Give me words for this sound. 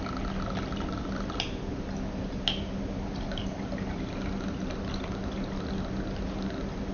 Sound effects > Objects / House appliances
3 shot glasses set down. 3 shots poured from a bottle with spout. Bottle set down.